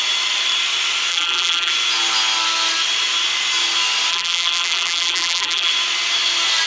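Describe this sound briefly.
Angle grinder running steadily and grinding into oak wood: a constant whine over rough abrasive noise.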